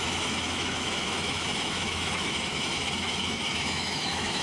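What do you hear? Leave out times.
Tata Hitachi 200 crawler excavator's diesel engine running steadily as the machine travels on its steel tracks over gravel.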